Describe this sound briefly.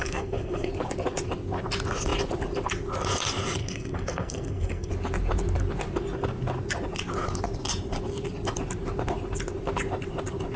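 Close-up eating sounds of a man eating mutton curry with his hand: wet chewing, biting and mouth clicks and smacks at irregular intervals, over a steady hum.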